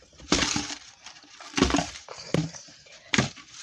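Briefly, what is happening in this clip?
A few loud knocks and thuds with paper rustling in between, as a math textbook is knocked about and handled close to the microphone.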